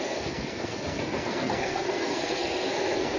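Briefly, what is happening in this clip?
A locomotive hauling a freight train of hopper wagons passes.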